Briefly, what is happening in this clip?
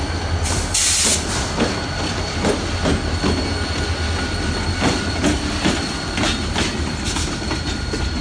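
Freight train rolling along the track.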